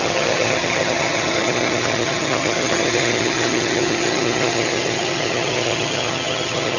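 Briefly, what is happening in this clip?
A steady hum made of a few constant tones over an even hiss, unchanging throughout, like a running machine or motor.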